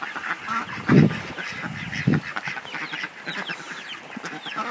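A flock of young chickens and turkeys peeping, many short falling calls overlapping. Two dull thumps come about one and two seconds in.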